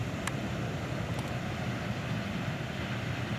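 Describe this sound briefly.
Long freight train of a diesel locomotive and wagons rolling past, a steady low rumble that slowly fades as it moves away.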